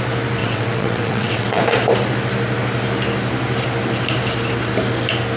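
Orange plastic sieve being tapped and shaken while sifting cake mix into a plastic bowl: a few soft taps about two seconds in, then occasional faint ticks, over a low steady hum.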